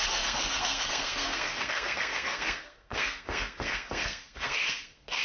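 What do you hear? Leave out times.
Hand sanding of metal pocket knife parts with sandpaper.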